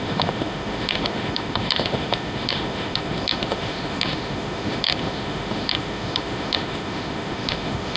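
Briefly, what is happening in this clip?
Footsteps crunching on loose stony soil and dry twigs.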